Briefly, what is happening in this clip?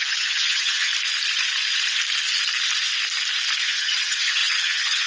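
Food deep-frying in a pan of hot oil.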